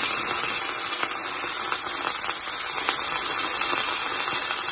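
Steak frying in oil in a cast iron pan: a steady sizzle with faint, scattered crackles of spitting fat.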